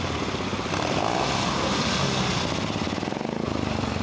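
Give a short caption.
Triumph TRW 500 cc side-valve twin trials motorcycle running at low revs with a rapid, even exhaust beat, the throttle opened and eased a couple of times.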